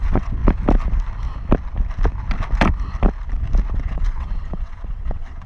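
Running footsteps on a dirt trail with gear knocking about: a quick, uneven series of thuds. Wind rumbles on the microphone throughout.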